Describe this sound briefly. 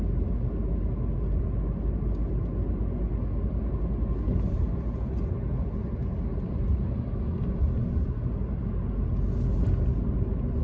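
Car being driven at steady road speed, heard from inside the cabin: a steady low rumble of tyre and engine noise.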